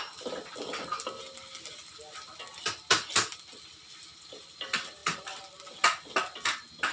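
Wooden spatula scraping and knocking against a steel wok while stir-frying spices. Sharp knocks come in quick runs through the second half.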